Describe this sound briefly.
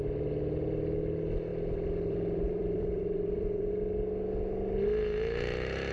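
Jaguar F-Type R's supercharged V8 heard right at its twin tailpipes while driving.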